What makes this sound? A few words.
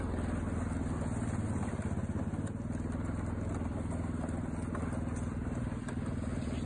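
ATV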